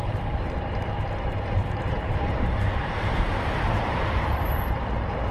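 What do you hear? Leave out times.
Wind rumble and road noise on a handlebar-mounted camera while riding a road bike in street traffic.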